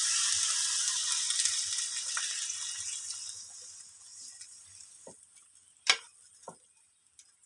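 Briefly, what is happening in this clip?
Takway (taro runners) frying in a metal cooking pot with a steady sizzle.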